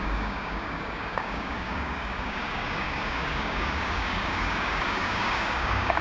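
Steady wash of road traffic noise from busy streets below, cars running without any single vehicle standing out.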